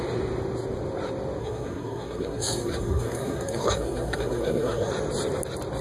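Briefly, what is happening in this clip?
Miniature schnauzer panting while digging into an animal hole, its paws scraping the dirt in quick, scattered scratches.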